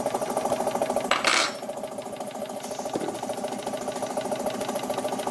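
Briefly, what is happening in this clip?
Restored Jensen #50 model steam engine running steadily with a rapid, even mechanical beat.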